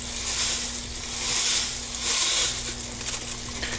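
Small fish fillets sizzling in hot butter in a frying pan, a steady hiss with a faint low hum under it. Twice, about one and two seconds in, a brief rush of hiss rises over it as dry couscous pours from its box into the boiling water.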